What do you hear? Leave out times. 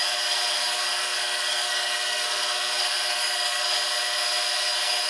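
Mini milling machine spindle running with a 0.140-inch end mill cutting into a brass part.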